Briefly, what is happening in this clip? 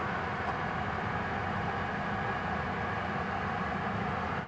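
Fire trucks' diesel engines idling steadily: a low, even rumble under a constant hiss.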